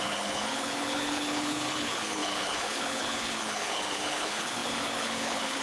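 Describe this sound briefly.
Vacuum cleaner running steadily.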